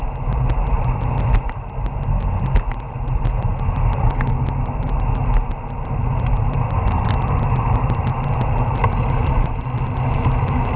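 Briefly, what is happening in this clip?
Wind rushing over a bicycle-mounted action camera's microphone while riding, with a steady low rumble of road and tyre noise and frequent sharp clicks from bumps and rattles.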